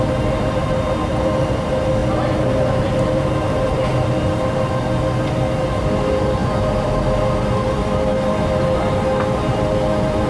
Ascolto il tuo cuore, città. I listen to your heart, city. Several chapters **SCROLL DOWN FOR ALL RECORDINGS** - Round midnight with sequencer but without LOL
"Round midnight with sequencer but without LOL in background in the time of COVID19" Soundscape
Chapter CXX of Ascolto il tuo cuore, città. I listen to your heart, city
Tuesday, July 27th – Wednesday, July 28th 2020, four months and seventeen days after the first soundwalk (March 10th) during the night of closure by the law of all the public places due to the epidemic of COVID19.
Start at 11:47 p.m. end at 00:## a.m. duration of recording 20’14”
27 July 2020, 23:47